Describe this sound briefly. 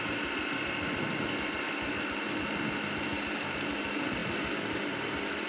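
Electric food processor motor running steadily, grinding toasted sesame seeds into a paste.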